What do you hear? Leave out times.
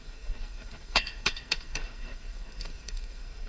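A few light clinks of camp cookware.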